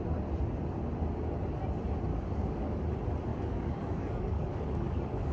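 Steady low engine rumble and tyre noise of a moving bus on wet roads, heard from inside the cabin.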